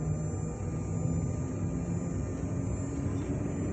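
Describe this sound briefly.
Stationary Z 20718 electric multiple unit (Z2N double-deck RER D train) standing at the platform.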